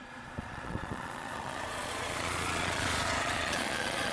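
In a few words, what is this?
vehicle engine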